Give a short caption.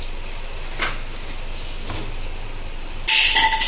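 Light clicks and knocks of kitchen utensils and containers being handled on a countertop.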